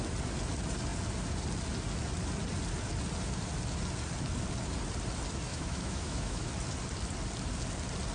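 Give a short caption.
Steady rain during a thunderstorm, heard from inside a moving car, under a constant deep rumble. The loudness stays nearly even.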